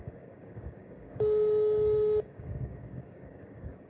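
Telephone line tone: one steady beep about a second long, starting about one and a half seconds in, the ringing tone heard while a call waits to be answered. Faint room noise lies under it.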